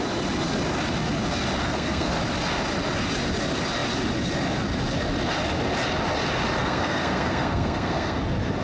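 Airbus A321neo jet engines at high thrust on the takeoff roll: a loud, steady rushing noise that eases slightly near the end.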